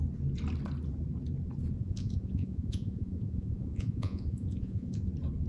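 Sips and swallows from a plastic water bottle, followed by small plastic clicks and handling as the Cirkul cap's flavor dial is turned. A steady low hum runs underneath.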